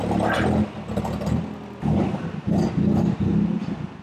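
Forklift engine running with a steady low hum that drops away about a second in, followed by several uneven, shorter surges.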